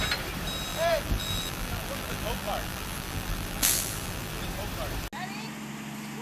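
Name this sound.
tow truck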